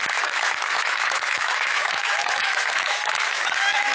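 Theatre audience applauding, a dense, steady patter of many hands with some loud claps close by. Drawn-out high calls ring out over it in the second half.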